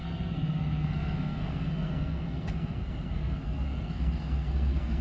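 Steady low engine rumble, with one faint click a little under three seconds in.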